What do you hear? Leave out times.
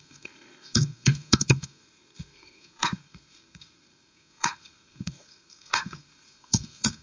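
Computer keyboard keystrokes as text is typed into a form: scattered single taps and short runs of clicks, with dead silence between.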